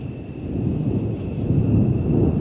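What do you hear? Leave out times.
Thunder rolling.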